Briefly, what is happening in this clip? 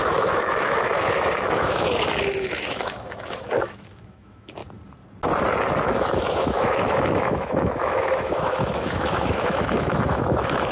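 Onewheel Pint X electric board's tyre rolling along a dirt and gravel trail: a steady, noisy rumble.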